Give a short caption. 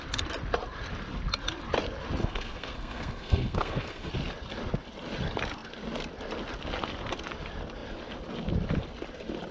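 Mountain bike ridden over a rough trail: continuous tyre and frame rattle, broken by irregular knocks from bumps and several heavier thumps.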